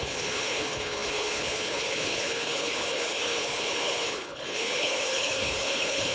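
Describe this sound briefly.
Small electric kitchen mixer motor running steadily.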